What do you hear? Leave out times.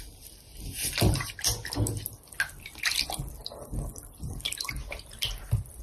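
Water in a bathroom sink sloshing and splashing as a hand swishes through it, breaking up a bath bomb. It comes as a run of irregular splashes and drips.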